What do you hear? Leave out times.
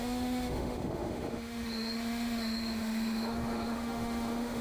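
TBS Discovery quadcopter's electric motors and propellers droning steadily, heard up close from on board, the pitch wavering slightly as the throttle changes.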